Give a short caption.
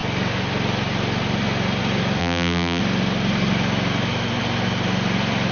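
Range Road RR5029 portable band sawmill running under power, its engine holding a steady note as the band blade cuts along a log. The sound grows slightly louder in the later part as the saw head comes closer.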